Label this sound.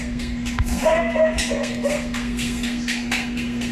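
dog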